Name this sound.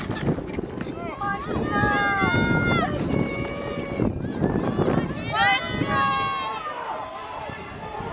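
starting pistol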